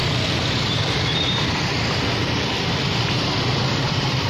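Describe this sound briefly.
Street traffic: cars and motorbikes running along a town road, a steady rumble with a few brief high-pitched chirps.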